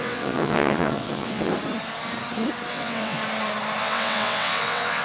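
Claas Jaguar 970 forage harvester running under load as it chops grass and blows it into a trailer, with a John Deere tractor's engine alongside. A steady drone with a high whine, and a louder surge about half a second in.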